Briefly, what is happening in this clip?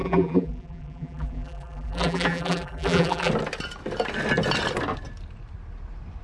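Loose scrap metal being pulled off a pickup's load and tossed.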